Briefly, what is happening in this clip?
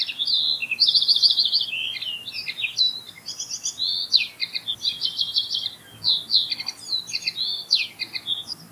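Common linnet singing.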